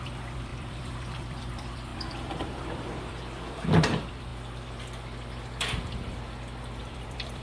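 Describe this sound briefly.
Water sloshing and dripping as a mesh fish net is swept through an aquarium tank, with scattered splashes.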